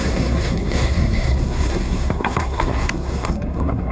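Boat engine running steadily under a hiss of wind and water. Several light clicks come between two and three seconds in, and the hiss drops near the end.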